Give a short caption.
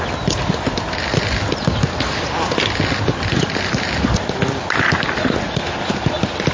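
Footballs being kicked in passing drills on a grass pitch: a string of sharp, irregular thuds.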